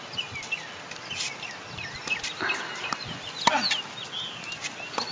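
Tennis ball struck by racquets in a rally, a sharp pop every second or so, the loudest about two-thirds of the way in. Birds chirp steadily throughout.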